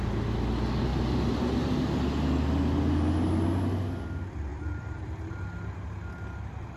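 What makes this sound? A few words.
truck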